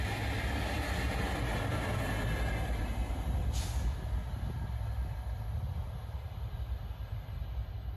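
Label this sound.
locomotive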